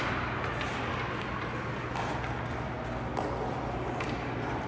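Ice hockey game sounds in a rink: steady noise with scattered sharp clicks of sticks and puck. The loudest is a single crack about three and a half seconds in.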